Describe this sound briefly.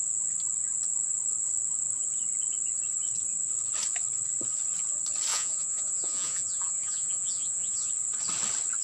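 A steady high-pitched drone of insects runs throughout.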